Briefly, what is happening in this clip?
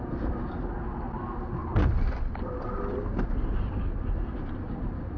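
Steady road and engine noise inside a pickup's cab at highway speed.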